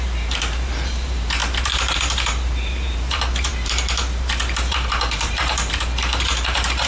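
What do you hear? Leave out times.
Computer keyboard keys typed in faint quick runs with pauses.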